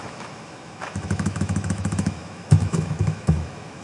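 Computer keyboard typing: two quick runs of keystrokes, the first about a second in and the second shortly after, as a search term is deleted and retyped.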